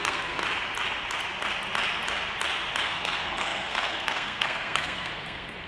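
Spectators applauding a won point in table tennis, with one close clapper's claps standing out about three times a second; the applause fades away near the end.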